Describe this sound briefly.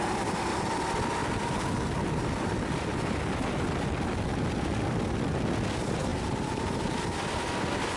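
Kart engine running hard on a hot lap, its pitch dipping and climbing again several times as the driver lifts for corners and accelerates out of them. Wind noise rushes over the onboard microphone.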